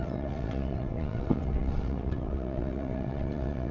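Steady low drone and hum of a sportfishing boat's machinery, with wind and sea noise on deck. A short rising squeak comes about one and a half seconds in.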